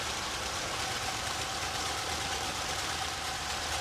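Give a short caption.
Nakajima Sakae 14-cylinder twin-row radial engine of a Mitsubishi A6M5 Zero fighter running steadily at low power while the aircraft taxis.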